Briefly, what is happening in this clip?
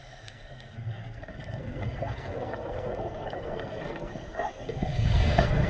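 Scuba regulator underwater.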